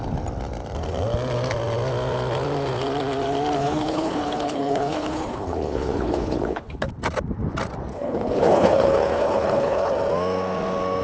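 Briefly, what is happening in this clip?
Gas string trimmer's small two-stroke engine revving and dropping back to idle over and over while edging along a sidewalk.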